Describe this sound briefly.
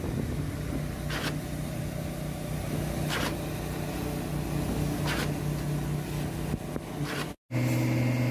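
Concrete pump truck and concrete mixer running while pumping concrete, with their diesel engines holding a steady drone.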